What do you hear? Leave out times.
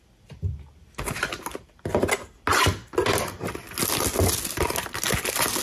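A few light clicks.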